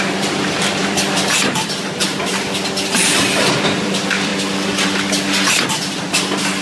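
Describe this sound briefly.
Automatic blister card packaging machine running: a steady motor hum under continual mechanical clicking and rattling.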